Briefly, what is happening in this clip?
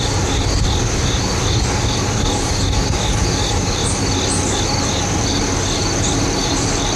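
Insects calling.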